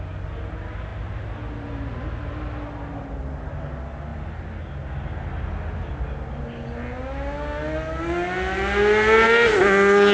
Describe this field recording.
bob smith spring cup ... newcomers ... luhd pm-01 mics to zoom h5 ...